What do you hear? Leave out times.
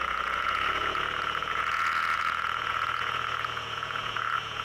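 Can-Am Spyder's engine running under way with heavy wind and road noise on the mounted camera, the engine note dropping and climbing a few times as it slows into and pulls out of curves.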